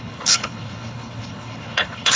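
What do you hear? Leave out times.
Hand ratchet clicking in about a dozen short bursts at irregular intervals as the throttle body bolts are snugged down lightly.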